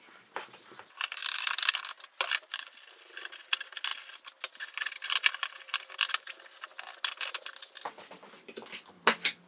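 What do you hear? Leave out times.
Scattered taps, clicks and rubbing from hand work on small wooden lamp pieces.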